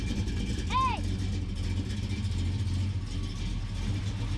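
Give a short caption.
The 1964 Chevelle's 355 small-block Chevy V8, breathing through Hedman headers, running with a deep steady exhaust rumble.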